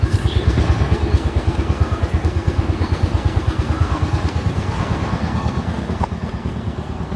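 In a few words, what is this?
vehicle engine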